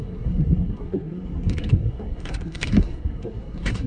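Wind buffeting the microphone and water lapping against a small fishing boat's hull, with several short, sharp noises as a popping-cork rig is reeled in and lifted out of the water.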